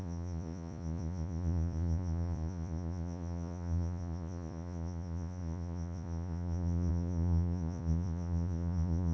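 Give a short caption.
A cricket chirping in a steady, rapid, evenly pulsed trill over a low rumble that swells and fades.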